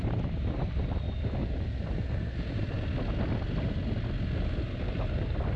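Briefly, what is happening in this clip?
Wind buffeting the microphone of a moving motorcycle, a steady low rumble, with the Honda NC750X's parallel-twin engine running underneath it.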